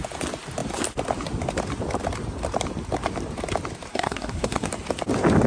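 An Arabian horse's hooves clip-clopping, striking the ground in a quick, uneven rhythm. Near the end, a louder rush of wind on the microphone comes in over the hoofbeats.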